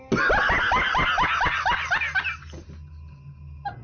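A man laughing hard in rapid falling bursts, about five or six a second, for roughly two seconds. The laughter stops and leaves a faint steady hum.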